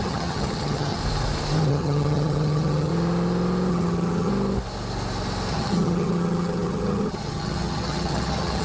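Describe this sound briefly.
Audi V8 engine in a Porsche Boxster, heard from under the car while driving: its pitch climbs under acceleration in several pulls, dropping sharply at each gear change.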